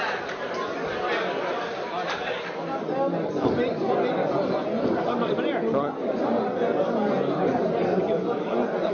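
Hubbub of many people talking at once in a large, echoing hall, continuous with no single voice standing out.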